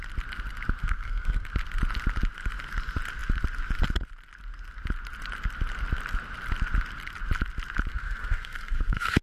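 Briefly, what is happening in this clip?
Wind rushing and buffeting over an action camera's microphone as a skier runs downhill, mixed with the hiss of skis on snow.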